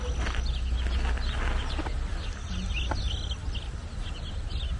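Domestic chicks peeping, many short high peeps in quick succession, over a steady low rumble.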